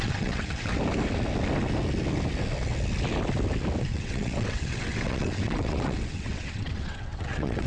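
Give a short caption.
Mountain bike ridden over rough trail: tyres rolling and crunching over rock and dirt, with frequent knocks and rattles from the bike and wind on the microphone.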